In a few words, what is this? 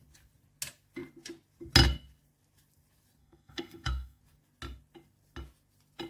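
bowl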